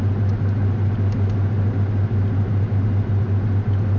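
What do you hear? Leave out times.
Washing machine running, heard from a camera inside the drum: a steady deep hum with a few faint ticks.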